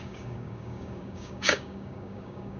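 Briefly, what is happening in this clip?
Sharp plastic clicks and knocks from a plastic toy M203-style grenade launcher being handled, a few spread out.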